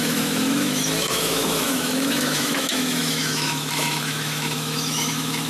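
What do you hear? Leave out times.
Suzuki Sierra 4WD engine working at low revs as it crawls over rough, holed dirt.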